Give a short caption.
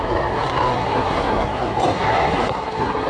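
Ice hockey play close to the net: skate blades scraping and carving the ice, with frequent sharp clacks of sticks and puck hits.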